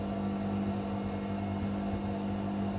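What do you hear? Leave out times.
Red 12-volt-to-mains power inverter humming steadily while it powers a small load: a low electrical buzz with many overtones.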